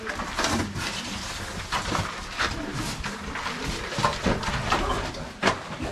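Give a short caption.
Footsteps and scuffing on loose rock in a narrow stone tunnel.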